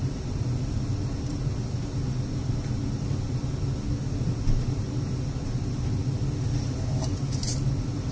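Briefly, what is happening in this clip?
Steady low hum with a few light clicks and taps from small metal tools such as tweezers being handled on a workbench.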